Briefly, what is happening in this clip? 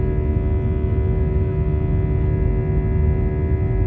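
Airbus A320 cabin noise in flight: a steady jet-engine drone with several steady humming tones layered over a low rumble, unchanging throughout.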